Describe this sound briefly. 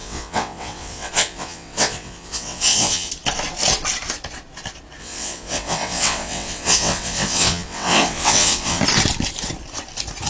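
Baseball-card hanger box being opened: scattered clicks and taps of cardboard.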